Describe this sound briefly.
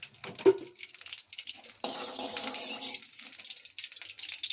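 Cooking on a gas stove with a steel kadai: short clicks and knocks as the stove is lit and the pan is handled.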